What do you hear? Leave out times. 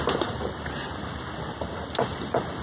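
A metal hook pick prying and scraping at the plastic centre-dash trim bezel of a 1997 Toyota Camry: irregular clicks, taps and scrapes as the bezel's clips work loose.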